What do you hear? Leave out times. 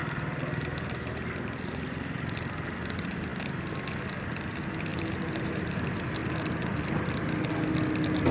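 Small twig-and-firewood fire crackling under an aluminium pot of heating oil, with a steady hiss and fine, irregular crackles.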